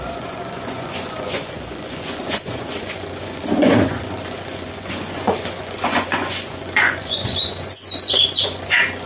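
Plastic bottles being picked up and set down: scattered light knocks and rustles, one louder knock about four seconds in. Near the end comes a quick run of short high chirps.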